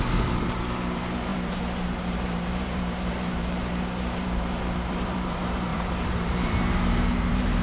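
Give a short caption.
Outdoor central air-conditioning condenser unit running with a steady low hum from its fan and compressor.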